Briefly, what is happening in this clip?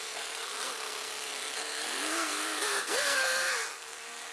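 Loader tractor's engine running, its pitch rising and falling as it revs.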